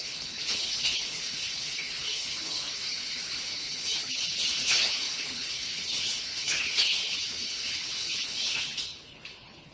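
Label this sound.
water tap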